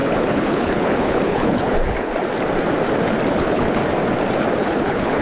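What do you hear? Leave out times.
A small mountain river running low, its water rushing steadily past the microphone.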